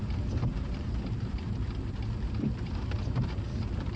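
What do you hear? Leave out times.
Rain on a moving car: raindrops tap the car's body in irregular sharp hits over the steady low rumble of the car on the road.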